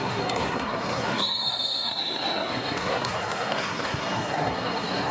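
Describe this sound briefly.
Basketball being dribbled on a hardwood gym floor during play, with players and spectators calling out and talking over it.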